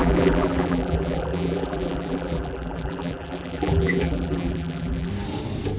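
Sound-design soundtrack: the rumbling tail of a deep boom fades slowly into a noisy hiss, then a low steady hum comes in about four seconds in, with a couple of faint short high pings.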